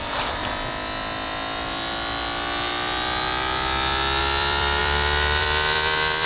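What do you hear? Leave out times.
Homemade six-port siren made from a VCR video head drum, spun by a hard disk drive motor.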